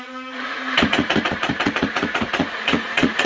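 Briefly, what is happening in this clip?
Nerf Rival Nemesis blaster firing foam balls fully automatic in rapid bursts of shots, several bursts with short pauses between them.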